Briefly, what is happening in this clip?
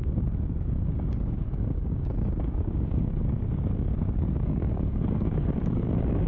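Steady low rushing of wind on the camera microphone of a Honda ADV 160 scooter riding at road speed on a wet road, mixed with the scooter's running and tyre noise.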